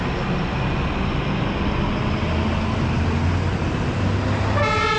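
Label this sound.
fire engine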